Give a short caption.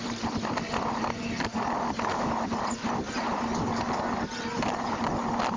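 Electric drive motors of a mouse droid (MSE-6 replica) running with a steady hum as it rolls, its wheels and frame rattling and knocking over floor joins and pavement.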